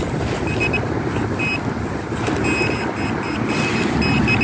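Handheld metal-detecting pinpointer beeping as it is probed through the soil of a dug hole, short high beeps that come quicker in the second half as it closes in on the buried target, over a steady low rumble.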